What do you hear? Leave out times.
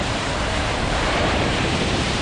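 Sea surf breaking and washing over a rock jetty, rising and falling as the waves come in, with strong wind buffeting on the microphone.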